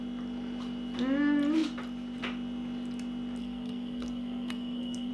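Steady electrical mains hum, with a short rising hummed 'mm' from a voice about half a second in and faint clicks of chewing on crunchy pizza crust.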